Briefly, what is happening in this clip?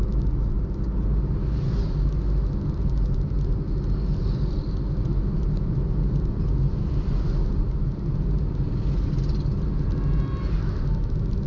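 Steady low rumble of road and engine noise from a moving car.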